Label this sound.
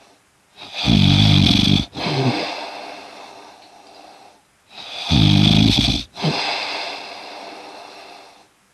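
snoring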